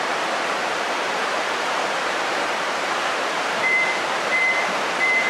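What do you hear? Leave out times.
Steady rain falling, heard as a continuous hiss.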